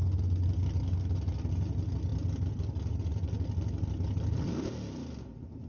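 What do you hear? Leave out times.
Classic muscle car's engine running loud with a steady deep drone.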